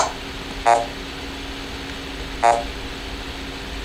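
Three short chess.com game sounds: a sharp click just after the start, then two brief pitched blips, about a second and nearly three seconds in.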